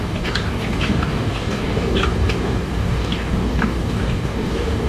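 A person eating instant cup noodles, slurping and chewing: scattered short, wet smacks and clicks of the mouth.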